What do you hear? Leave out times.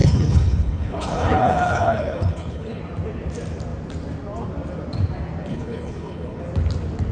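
Indoor volleyball game on a hardwood gym floor: the ball being hit and thudding, with short high sneaker squeaks and players' voices and shouts, all echoing in the large hall.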